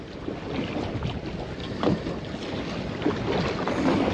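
Water sloshing against a fishing boat's hull, with wind buffeting the microphone. A few sharp knocks come through, the loudest about two seconds in.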